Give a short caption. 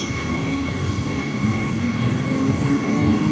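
Transperth electric train pulling away.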